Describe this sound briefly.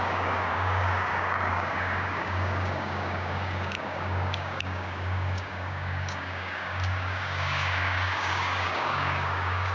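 Small waves of the sea washing onto a sandy beach.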